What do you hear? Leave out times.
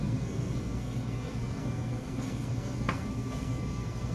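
Steady low mechanical hum of indoor machinery, with a few faint clicks and two brief dips where the sound drops away.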